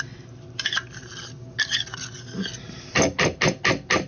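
Metal spoon scraping mayonnaise out of a measuring cup into a mixing bowl, then, about three seconds in, a quick run of sharp taps, about five a second, as the spoon is knocked against the cup to shake the last of the mayonnaise off.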